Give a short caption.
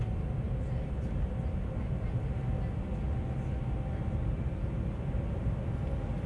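Cabin noise inside the Shanghai maglev train accelerating past 200 km/h: a steady low rumble, with a faint tone that slowly rises in pitch as the speed builds.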